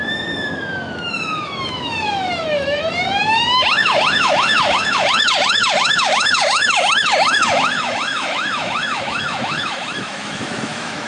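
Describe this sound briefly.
UK ambulance siren sounding a slow wail, one long rise and fall in pitch.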